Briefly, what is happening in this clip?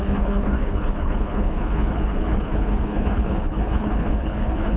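Mazda Miata race car's four-cylinder engine heard from inside the cabin, on track under load.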